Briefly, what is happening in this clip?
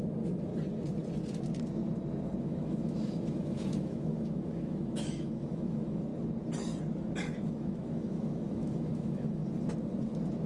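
Steady low rumble of an Airbus A320's engines idling, heard from inside the passenger cabin.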